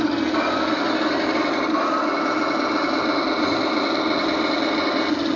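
Radio-controlled Tiger I tank model running: a steady low engine drone from its sound unit, with a thin electric whine, consistent with the turret traverse, that comes in about half a second in and stops shortly before the end.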